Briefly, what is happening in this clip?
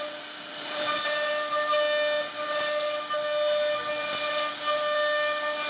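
CNC router spindle carving wood: a steady high-pitched whine from the spindle over the hiss of the bit cutting, rising and falling in strength as the cut moves.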